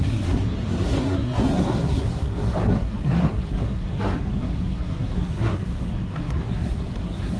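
High-pressure water jets from an automatic car-wash arch spraying onto the car's windshield and body, heard from inside the cabin over a steady low hum of the wash machinery. The spray comes in several brief louder surges as the jets sweep across the glass.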